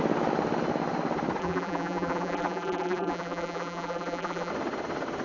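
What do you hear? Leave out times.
Helicopter cabin noise, steady rotor and engine sound with no speech. Its tone changes abruptly several times where the footage cuts.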